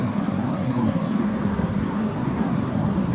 Hagenauer Strasse, Wiesbaden, Parkplatz
Früh am Morgen